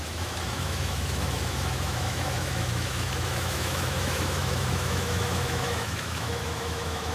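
A vehicle engine idling steadily over an even hiss, with a thin steady whine joining about three and a half seconds in.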